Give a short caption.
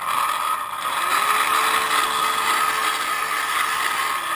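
The toy yacht game's hand-held blower fan whirring.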